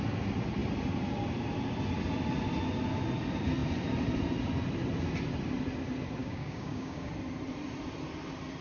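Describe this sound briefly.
Sydney Trains Waratah A-set double-deck electric train pulling out of an underground platform.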